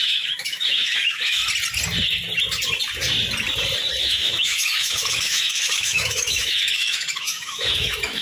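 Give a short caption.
A flock of budgerigars chattering continuously, a dense mass of overlapping quick chirps and warbles, with wings fluttering now and then as birds land and take off.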